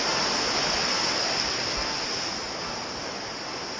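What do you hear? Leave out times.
River rapids rushing over rocks.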